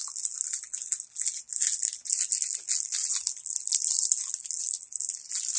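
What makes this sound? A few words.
candy bag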